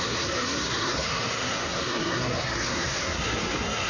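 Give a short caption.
Steady outdoor background noise: an even rushing hiss with a low rumble underneath.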